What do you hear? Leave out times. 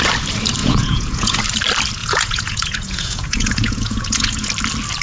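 Bare hands squelching and splashing through shallow mud and water, feeling for fish: a steady run of small wet splats, slops and trickles.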